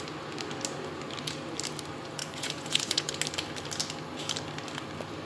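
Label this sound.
plastic bag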